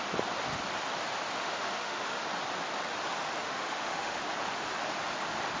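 Small mountain stream rushing down a rocky cascade: a steady, even rush of water.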